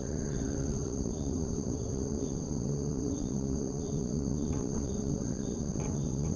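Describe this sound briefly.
Steady high-pitched chorus of insects, with a faint low hum beneath.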